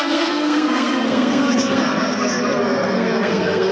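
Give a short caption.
A pack of Legends race cars running in close formation around a short oval, their small motorcycle-derived four-cylinder engines overlapping. The engine pitch falls and rises again and again as the cars lift through the turns and accelerate down the straights.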